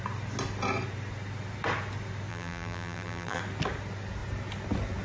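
A handful of short clinks and knocks of an eating utensil and a ceramic plate on the table, about six in all, the loudest about one and a half seconds in, over a steady low hum.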